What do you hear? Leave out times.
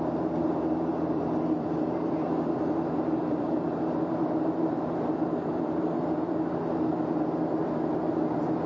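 Steady drone of a jet airliner heard inside the passenger cabin in flight: engine and airflow rush with a steady low hum, unchanging throughout.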